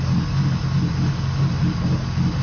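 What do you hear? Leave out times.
A 2016 Sea-Doo RXP-X jet ski's freshly rebuilt engine running on its trailer at the ramp, now firing on all cylinders after a clogged injector was replaced. It idles steadily.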